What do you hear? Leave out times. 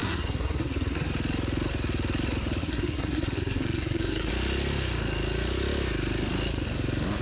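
2009 KTM 530 EXC single-cylinder four-stroke engine running hard on a dirt trail, its revs rising and falling over and over as the throttle is opened and closed.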